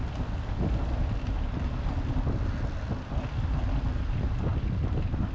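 Steady wind buffeting the microphone of a handlebar-mounted GoPro as a road bicycle rolls along, with the low rumble of the tyres on the trail and a few small knocks from bumps.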